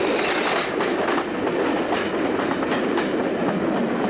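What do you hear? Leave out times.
Train running on the rails: a steady rumble with frequent clicks from the wheels over the rail joints.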